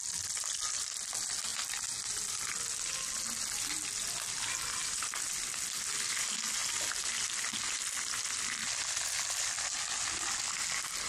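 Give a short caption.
Oil sizzling steadily in a black iron kadai over a wood fire as ingredients fry for pulihora, with scattered sharp crackles and a ladle stirring now and then.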